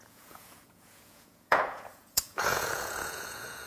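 A sharp breath out after a shot of soju is downed, nearly two seconds in. About half a second later comes a single click of the shot glass set down on the wooden table, then a long breathy exhale that fades.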